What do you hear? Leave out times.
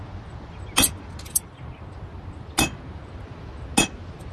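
Hand hammer striking a cold chisel held on a steel leaf on the anvil, cutting in its veins.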